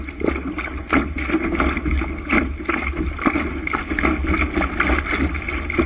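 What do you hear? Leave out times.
Water rushing and splashing along a Laser sailing dinghy's hull under way, with wind buffeting the microphone as a steady low rumble.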